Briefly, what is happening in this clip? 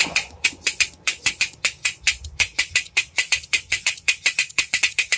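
Handmade wooden toy pistol clacking as it is worked by hand.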